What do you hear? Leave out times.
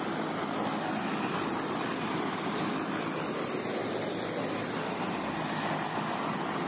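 Helicopter running on the ground with its rotor turning: a steady, loud rotor and engine noise with a thin high turbine whine over it.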